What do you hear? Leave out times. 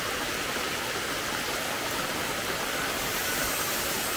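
Heavy rain falling steadily, a dense, even hiss.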